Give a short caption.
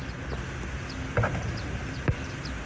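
A basketball bouncing on an outdoor asphalt court.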